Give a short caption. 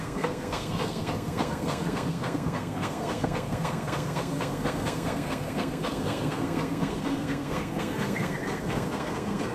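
Miniature park railway in motion, heard from an open carriage: a steady rumble of the running train with rapid, continuous clicking of wheels over the rail joints.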